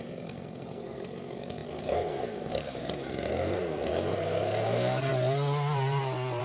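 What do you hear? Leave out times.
Two-stroke gas chainsaw cutting into a big log.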